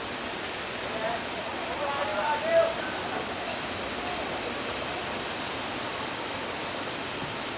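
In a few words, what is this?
voices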